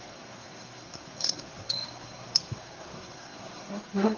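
A few light, high clicks of the blower engine's aluminium cylinder and piston being handled, over faint background, followed near the end by a brief louder sound.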